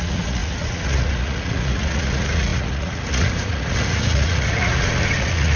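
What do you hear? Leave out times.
Dump truck's diesel engine running steadily as the raised tipper bed empties its load of soil.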